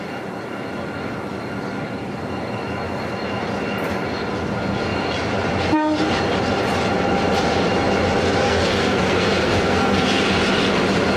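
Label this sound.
freight train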